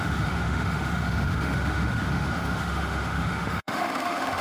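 Mahindra Arjun tractor diesel engine idling steadily. The sound breaks off for an instant about three and a half seconds in, and after that the low rumble is weaker.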